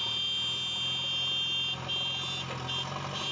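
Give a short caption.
JCB 3DX backhoe loader's diesel engine running as the backhoe arm digs, with a steady high-pitched whine over it that cuts out briefly a few times.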